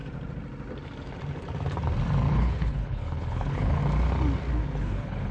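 A boat's engine running steadily, getting louder from about one and a half seconds in.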